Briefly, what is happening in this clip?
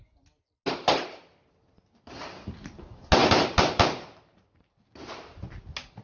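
Pistol shots fired in quick pairs and short strings, with pauses between strings as the shooter moves between shooting positions on an IPSC stage. Each shot is a sharp crack with a short echo.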